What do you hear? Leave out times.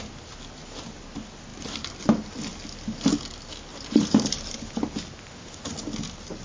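Month-old American Curl kittens scampering and tussling on an absorbent floor pad.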